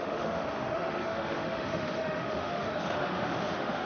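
Steady stadium crowd noise at a football match: an even, unbroken murmur with no single event standing out.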